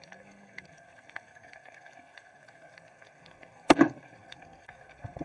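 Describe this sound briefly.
Underwater sound picked up by an Apexcam M80 air action camera in its waterproof case: a steady faint hum and hiss.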